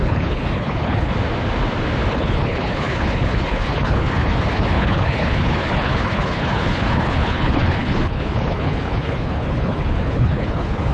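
Steady rush of ocean surf mixed with wind buffeting the microphone. The hiss drops abruptly about eight and a half seconds in.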